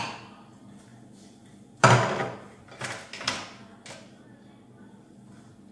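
A few knocks and scrapes of a glass bowl and kitchen knife on a kitchen worktop. The loudest is about one and a half seconds in, with smaller ones after it.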